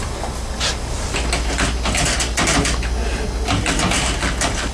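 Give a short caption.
Typing on a computer keyboard: keys clicking in two quick bursts, with a few scattered taps before them.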